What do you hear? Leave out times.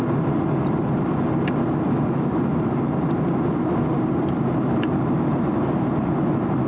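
Steady cabin noise of a Boeing 767-300 airliner in cruise, heard inside the cabin at a window seat beside the engine: an even, unbroken rumble of jet engine and airflow.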